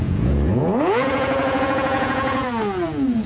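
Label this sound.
car engine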